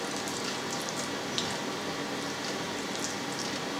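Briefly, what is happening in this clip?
Steady background hiss with a faint hum, and scattered soft clicks and scrapes from a kitchen knife trimming meat and sinew off a chicken thigh bone on a cutting board.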